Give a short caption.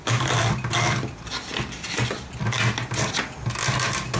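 Circa-1957 Olivetti Lettera 22 manual typewriter, freshly restored: scattered clicks as paper is wound into the platen.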